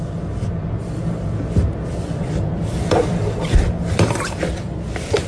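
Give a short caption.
Hands pressing, squeezing and kneading slime in a plastic tray.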